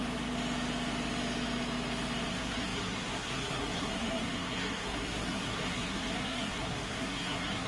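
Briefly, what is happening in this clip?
Wood-Mizer LT35 portable bandsaw mill running steadily, its band blade sawing through a Douglas fir log.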